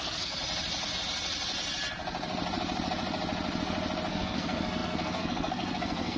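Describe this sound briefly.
Homemade engine-driven circular sawmill ripping an old mahogany board: a high, hissing cutting noise over the steady drone of the engine.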